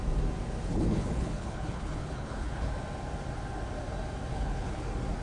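Steady low running rumble heard inside the cabin of a Taiwan High Speed Rail 700T train travelling at speed, with a short louder sound about half a second in.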